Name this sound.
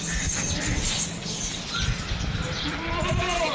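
goat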